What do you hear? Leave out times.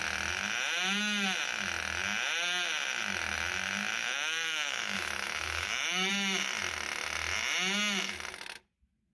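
Cox Medallion .049 two-stroke glow engine on a small free-flight model running at high speed.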